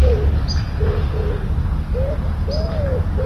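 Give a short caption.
A pigeon cooing in repeated phrases of about five notes.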